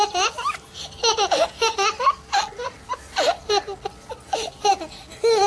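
A small child's high-pitched giggling and babbling, in many short wavering sounds one after another.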